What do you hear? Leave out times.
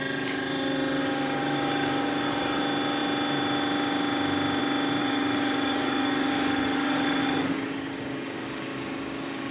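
Hydraulic pump of a small plastic injection moulding machine running under load with a steady whine.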